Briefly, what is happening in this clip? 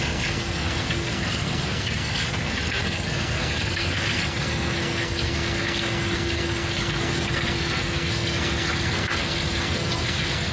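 Coal pouring from a train loadout chute into open rail wagons: a steady rushing patter with scattered rattles of lumps over the low rumble of the slowly moving coal train.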